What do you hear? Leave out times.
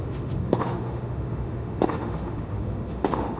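Tennis ball struck by rackets in a serve and baseline rally on a hard court.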